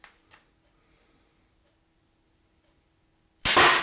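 Adderini pistol crossbow shot: a few faint handling clicks, then about three and a half seconds in a single loud, sharp crack of the string releasing, merged with the bolt's thunk into the target.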